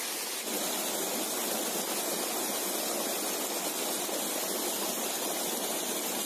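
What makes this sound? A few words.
stream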